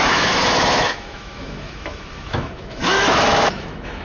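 Power tool running with a steady whine. It cuts off about a second in and runs again in a short burst of under a second about three seconds in.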